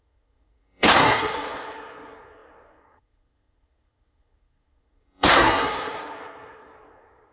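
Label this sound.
rifle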